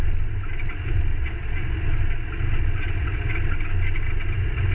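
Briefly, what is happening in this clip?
Ford Ranger driving along a dirt forest track: a steady, loud low rumble of engine and tyres on gravel.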